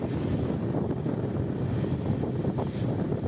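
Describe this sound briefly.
Motorbike riding at a steady pace: a continuous low engine and road rumble mixed with wind buffeting the microphone.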